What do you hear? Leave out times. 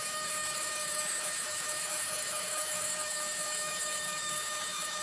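Pneumatic air pen (air scribe) running against the rock matrix around an ammonite to smooth it off: a steady high buzz over air hiss.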